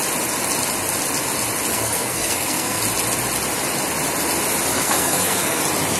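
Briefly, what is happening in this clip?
Heavy typhoon rain pouring down, a steady dense hiss of rain on the street.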